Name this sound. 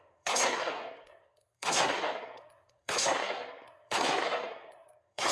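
gunshot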